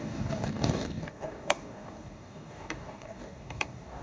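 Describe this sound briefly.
A few sharp separate clicks and taps of the scooter's plastic headlight cover and front body panel being pressed and snapped back into place by hand.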